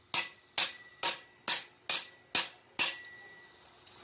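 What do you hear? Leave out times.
Hammer blows on a stainless steel table leg tube, driving in its adjustable bullet-foot insert.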